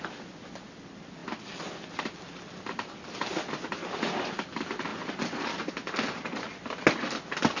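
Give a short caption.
Shiny padded nylon of a John Deere snowmobile suit rustling and swishing as the jacket is taken off: irregular crinkling of the fabric, with a few sharp clicks.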